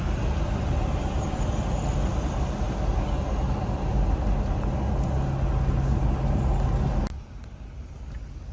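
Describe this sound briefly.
Vehicle sounds in three cut-together takes. First a pickup truck's engine running close by with a steady hum as it starts pulling a travel trailer.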